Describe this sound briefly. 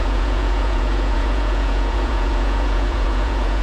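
An electric fan running steadily: a constant low hum that does not change.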